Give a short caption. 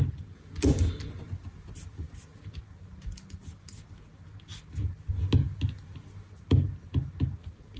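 Favero Assioma Pro MX SPD power meter pedals being handled and set down on a table.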